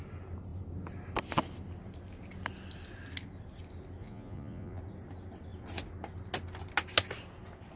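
A set of keys jangling and clicking in a hand at a truck's ignition switch, a few sharp clicks scattered through, over a steady low hum.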